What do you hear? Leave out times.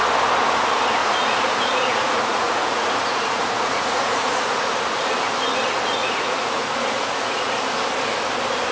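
A swarm of honey bees clustered on a tree branch, buzzing as a steady, continuous hum.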